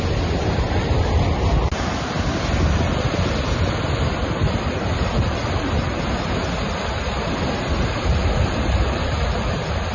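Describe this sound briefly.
Blakiston Falls, a waterfall, rushing in a steady, unbroken noise, with wind buffeting the microphone in a low rumble.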